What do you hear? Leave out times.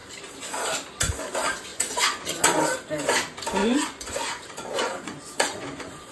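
Kitchen dishes and utensils clattering, a long run of separate clinks and knocks as they are handled.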